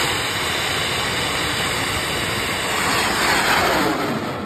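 A bang fai saen, a large homemade black-powder rocket, launching and climbing: its exhaust makes a loud, rough rushing noise that swells about three and a half seconds in and then begins to fade as the rocket climbs away.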